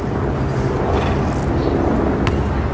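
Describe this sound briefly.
Steady low traffic noise outdoors, with a basketball bouncing on an asphalt court.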